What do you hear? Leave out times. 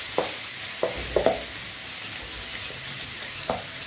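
Chopped green onions sizzling in hot oil in a frying pan, loudest as they go in and fading gradually, while a wooden spoon stirs them and clicks against the pan.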